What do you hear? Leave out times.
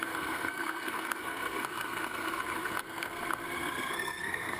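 RC truggy's motor running under throttle as it drives, a continuous whine that rises and falls in pitch with speed.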